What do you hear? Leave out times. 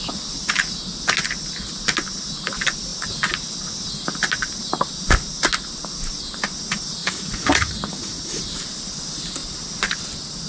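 Backyard hens feeding: frequent sharp, irregular taps of beaks pecking at feed.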